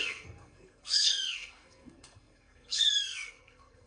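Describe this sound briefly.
A very young kitten meowing again and again in high-pitched cries while being washed.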